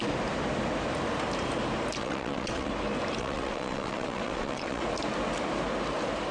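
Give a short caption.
Soft, scattered clicks and squishes of fingers picking through fish curry on a plate and a mouthful being eaten. These sit under a louder, steady rushing background noise.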